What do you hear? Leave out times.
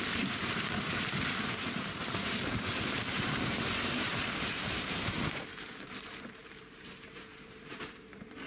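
Plastic bubble wrap crinkling and rustling as hands unwrap a boxed toy.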